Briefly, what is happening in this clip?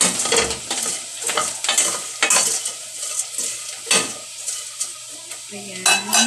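Caramel-coated popcorn being stirred in a stainless steel pot on the stove: a spoon and spatula scrape and clink against the pot in repeated strokes, over a light sizzle from the hot caramel.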